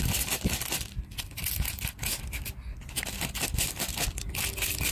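Loose landscape gravel being scraped and pushed aside by hand, the stones clicking and rattling against each other in quick irregular bursts.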